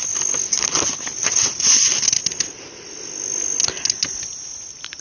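Rustling and crackling of footsteps through grass, over a steady high trill of crickets that breaks off briefly about two and a half seconds in.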